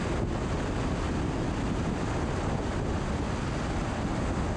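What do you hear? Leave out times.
Car driving along a road: a steady rush of wind and tyre noise, with wind buffeting the microphone.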